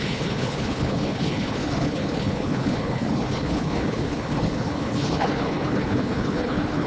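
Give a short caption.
Bystronic Byspeed 4.4 kW laser cutting machine running while it cuts sheet metal: a steady machine hum with a low drone, broken a few times by short hissing bursts.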